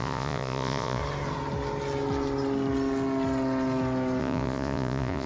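An engine drones steadily, its pitch falling slowly as it passes.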